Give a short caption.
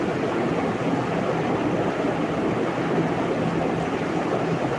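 Steady, even background noise with no distinct events, like room or fan noise.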